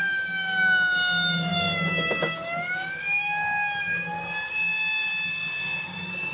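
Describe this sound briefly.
Stepper motors of a homemade CNC engraving machine whining as the axes move, a high tone of several pitches over a low hum.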